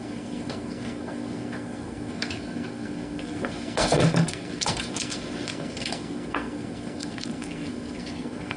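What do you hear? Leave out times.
Short clusters of clicks and knocks.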